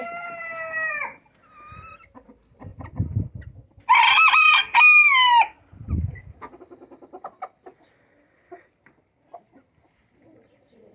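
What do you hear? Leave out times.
Bantam roosters crowing.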